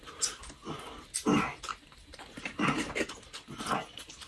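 Close-miked eating sounds: lips smacking, sucking and chewing on grilled shrimp, in irregular bursts with sharp wet clicks.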